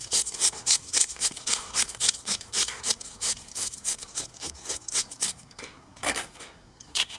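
Flat perforated metal hand scaler scraping the scales off a large fish in quick rasping strokes, about four a second. The strokes pause briefly around five and a half seconds in, then a few more follow.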